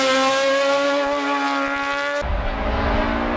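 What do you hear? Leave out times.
Racing car engines at high revs, one car after another, with the pitch climbing and dropping at each gear change.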